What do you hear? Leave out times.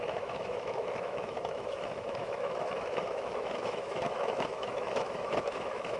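Lego 9V train motor whirring steadily as the train runs along plastic track, with the wheels rattling and occasional light clicks, heard from on board the moving train.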